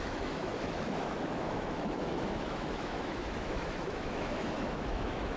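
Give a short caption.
Steady rushing noise of sea surf on the shore, mixed with wind on the microphone.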